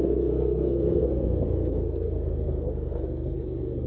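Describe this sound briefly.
Honda NC700's parallel-twin engine running at low road speed, its pitch rising several times as the throttle is opened and easing back between. Clatter from the bike jolting over a rough, stony dirt track runs underneath.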